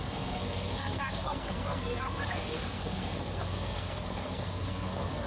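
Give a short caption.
Rice combine harvesters' diesel engines running steadily as they cut, a low even drone.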